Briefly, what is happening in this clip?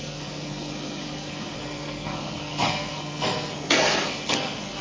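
CNC fast wire cutting machine running.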